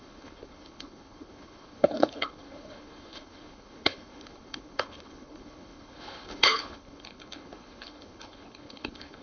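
A metal icing spatula making scattered light clinks and taps against dishes while whipped cream is scooped onto a cake. There is a cluster of three about two seconds in, single taps a little later, and the loudest clink just before seven seconds.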